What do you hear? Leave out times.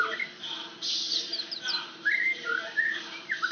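Caged white-rumped shama singing: a long, varied run of short whistled notes and chirps sweeping up and down, almost without a pause.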